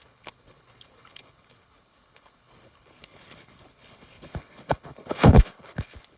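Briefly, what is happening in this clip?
Handling noise in a cockroach enclosure.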